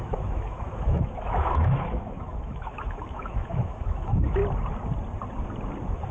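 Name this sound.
water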